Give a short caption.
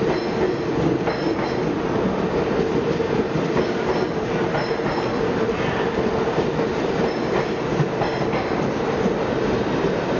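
NYC Subway R46 train running along the station platform for the whole stretch: continuous rumbling and clattering of wheels over the rails with a steady tone underneath.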